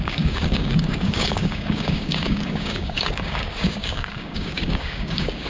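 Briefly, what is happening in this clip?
Footsteps crunching over shell-strewn sand and marsh grass: a dense, irregular run of crisp crunches and crackles.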